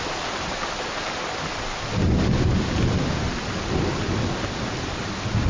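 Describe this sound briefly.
Steady rain with low rolls of thunder.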